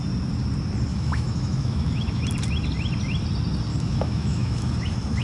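Outdoor ambience: a steady high-pitched insect drone over a low rumble, with two brief runs of quick, rising chirps.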